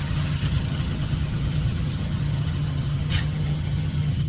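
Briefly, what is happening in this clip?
Scale RC off-road truck crawling through mud, with a steady, pulsing engine-like rumble and bursts of higher-pitched mechanical rattle as it works over the ground.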